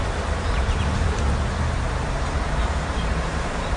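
Steady outdoor background with a low hum, with a few faint, short high chirps here and there.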